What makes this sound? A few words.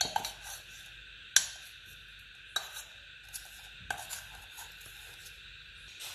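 spoon and bowl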